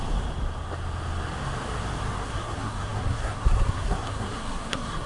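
Steady low rumble on a helmet-mounted action camera's microphone as the wearer walks across pavement, with a few faint thuds about three and a half seconds in.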